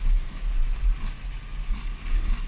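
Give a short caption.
Motocross dirt bike engine revving up and down as it is ridden over a rough dirt trail, heavily buffeted by wind on the onboard camera's microphone. A few sharp knocks from the bumpy ground.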